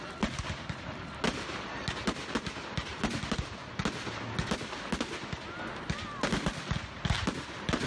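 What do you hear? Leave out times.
Aerial fireworks going off.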